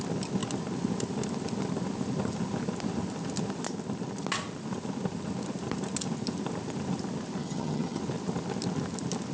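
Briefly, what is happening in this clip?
Wood campfire burning: a steady low rush of flame under frequent small crackles.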